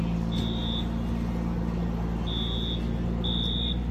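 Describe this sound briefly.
A fire alarm beeps in the temporal-three evacuation pattern.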